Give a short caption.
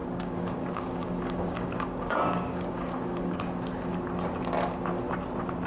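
A warm cream mixture being worked through a metal sieve with a spatula: light scraping and many small ticks of utensil on sieve and bowl.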